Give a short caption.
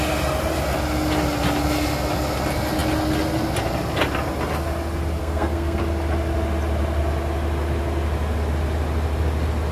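Heavy diesel engine of construction machinery running steadily with a deep drone and a held, slightly wavering whine over it.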